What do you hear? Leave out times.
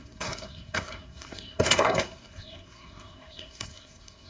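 A scatter of sharp clicks and knocks from hands-on outdoor work.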